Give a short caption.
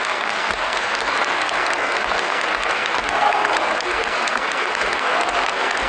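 Concert audience applauding, breaking out at once and running on steadily, with a few brief voices calling out over it.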